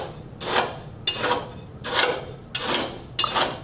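Steel tamping rod being driven repeatedly into coarse gravel in a metal measure, each stroke a short gritty crunch and scrape of stones against the rod and steel walls, about six strokes evenly spaced. This is rodding, which consolidates a layer of aggregate for a bulk density (unit weight) test.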